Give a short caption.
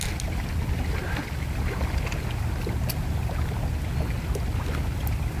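A steady low outdoor rumble with a few faint, short ticks scattered through it.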